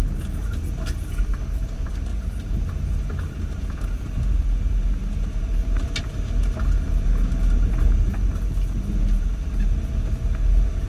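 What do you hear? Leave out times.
Off-road vehicle crawling over a rough dirt trail: a low, steady engine rumble with rattling and knocking from the body.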